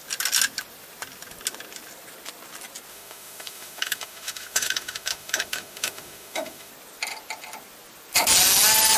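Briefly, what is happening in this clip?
Cordless drill driving screws into a wooden framing board.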